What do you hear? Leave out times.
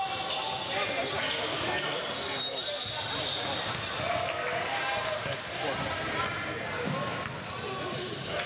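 Echoing gymnasium ambience: indistinct chatter from players and spectators in a large hall, with a basketball bouncing on the hardwood floor as a player dribbles at the free-throw line.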